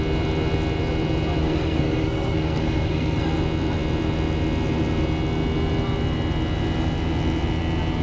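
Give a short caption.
Steady cabin noise of a Boeing 737-800 in flight, heard at a window seat over the wing: the low drone of its CFM56 turbofan engines and airflow.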